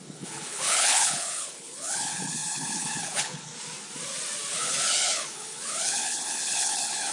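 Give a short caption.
5-inch FPV racing quadcopter's brushless motors (Rebel 2205 2400kv) and props whining.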